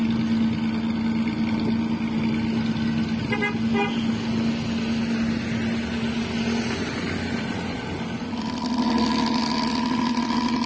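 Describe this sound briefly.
A Luragung-style intercity bus with a loud, raspy aftermarket exhaust (knalpot cempreng) running as the bus pulls away on light throttle.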